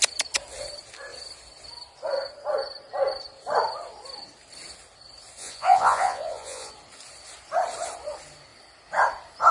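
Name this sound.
dog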